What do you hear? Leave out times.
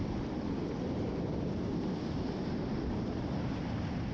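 Whitewater rapids rushing loudly and steadily around a kayak being paddled through them, heard close up with water splashing against the boat and paddle.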